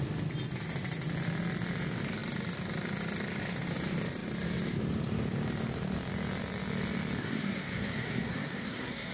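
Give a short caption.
Engines of a convoy of scooters and motorcycles running steadily at low speed, heard from one of the moving bikes.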